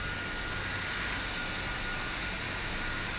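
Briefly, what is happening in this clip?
Handheld hot-air tarpaulin welder running, its blower giving a steady rushing hiss with a faint thin whine.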